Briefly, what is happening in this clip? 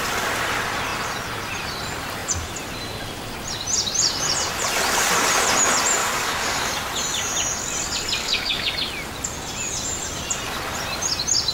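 Outdoor ambience.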